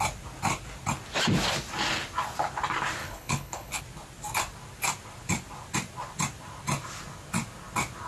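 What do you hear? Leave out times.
Irregular sharp clicks and taps with soft rustling in between: hands working eco-leather and foam pieces on a workbench.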